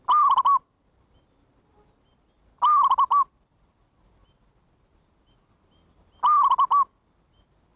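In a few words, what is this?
zebra dove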